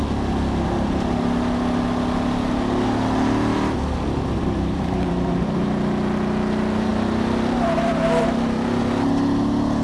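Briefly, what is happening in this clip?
Car engine driven hard around a race track, its pitch climbing under acceleration and falling away again several times as the car slows for corners.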